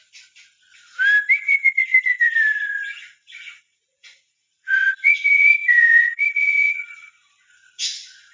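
Two long whistled phrases, each a few clear notes gliding up and down in pitch, with light bird chatter around them and one short harsh lorikeet screech near the end.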